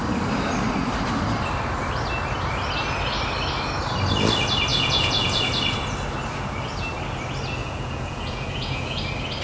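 Wild birds chirping and singing over steady outdoor background noise, with a quick run of repeated high notes about halfway through.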